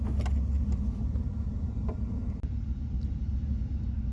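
A steady low rumble with a couple of faint light clicks.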